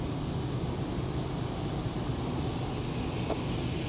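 Steady running noise of a Lada Granta FL heard inside its cabin while driving: the engine's low drone and tyres hissing on a wet road. One light tap about three and a half seconds in.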